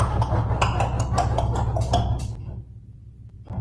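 A quick, irregular run of light clicks or ticks over a low steady hum, stopping about two and a half seconds in.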